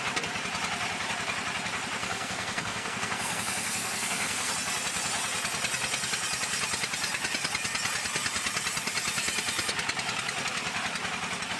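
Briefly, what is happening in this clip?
Log band sawmill running steadily while its blade saws a mahogany log in repeated passes.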